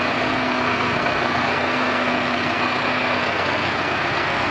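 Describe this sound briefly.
Diesel engine of heavy farm machinery running steadily.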